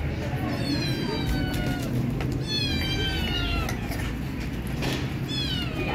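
A kitten mewing: about three high, thin calls, each sliding down in pitch, the cries of a hungry kitten.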